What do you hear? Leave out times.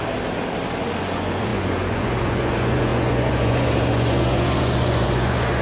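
Cars and a van driving across a railway level crossing.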